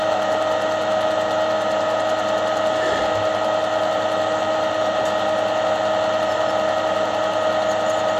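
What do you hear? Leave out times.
Film projector running: a steady mechanical whirring with a constant high whine that does not change.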